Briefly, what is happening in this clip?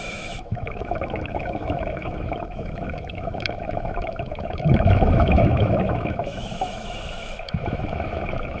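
A scuba diver breathing through a regulator, heard underwater.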